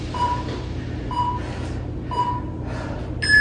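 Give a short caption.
Interval timer counting down.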